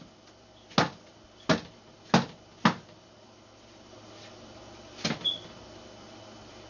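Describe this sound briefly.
Sharp knocks of roach-covered egg flats being struck against a bucket to shake Dubia roaches off.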